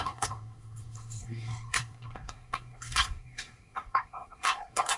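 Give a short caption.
Scattered clicks, taps and rustles of small objects (cards and little cardboard boxes) being handled by hand.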